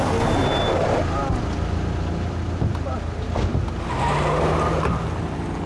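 A car engine running under a scuffle, with men's shouts and two sharp knocks, about three and four and a half seconds in.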